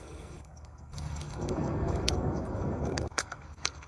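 A person blowing one long breath onto the embers of a small twig fire to revive it, a rushing sound that swells about a second in and cuts off abruptly after about two seconds. A few faint clicks follow near the end.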